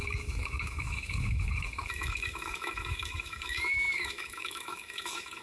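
Hot water from an electric kettle pouring in a thin stream onto coffee grounds in a pour-over dripper, trickling and dripping.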